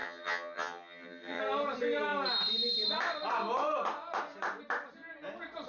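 A person clapping in a steady rhythm, about three claps a second, in a short run at the start and a longer one in the second half, among shouting voices. A short high whistle blast, the referee's whistle from the match broadcast, sounds just before the middle.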